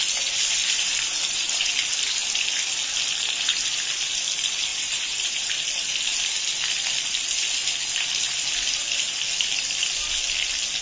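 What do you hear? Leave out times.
Masala-coated fish steaks shallow-frying in a little hot oil in an iron pan, a steady sizzle, with a couple of brief clicks later on.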